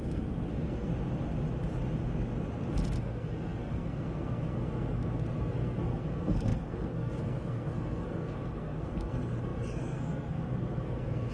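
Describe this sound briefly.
Car driving on dry asphalt.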